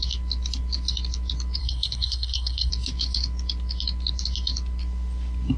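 Typing on a computer keyboard: a quick run of keystrokes for about five seconds, then it stops, with one duller knock near the end.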